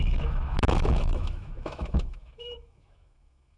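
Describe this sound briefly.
Steady engine and road rumble inside a moving car's cabin.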